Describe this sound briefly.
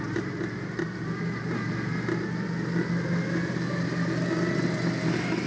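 Argo six-wheeled amphibious ATV's engine pulling away.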